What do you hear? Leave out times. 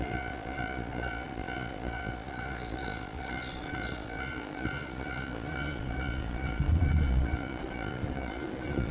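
JR East E353 series limited express electric train approaching the platform.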